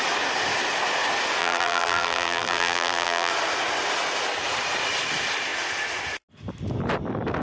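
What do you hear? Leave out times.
A freight train of open steel wagons running past close by.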